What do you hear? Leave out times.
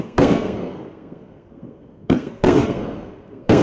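A 49-shot fireworks cake firing shot after shot: a steady run of sharp bangs, often in close pairs, each trailing off in a crackle.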